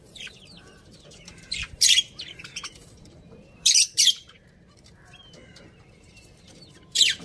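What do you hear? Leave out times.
Budgerigars and zebra finches chirping: clusters of short, high chirps in quick runs, with quieter stretches between them.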